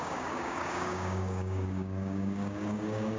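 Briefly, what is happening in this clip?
Road traffic: cars driving past on a busy road, with one engine rising in pitch as it accelerates.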